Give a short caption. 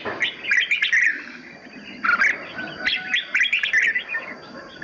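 Several caged songbirds in an aviary chirping and calling over one another in a busy, unbroken run of quick chirps, with scattered sharp clicks among them.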